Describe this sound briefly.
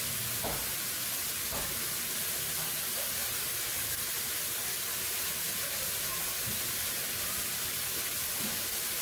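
Shredded cabbage and tomato sizzling in a metal wok over a gas flame, a steady hiss.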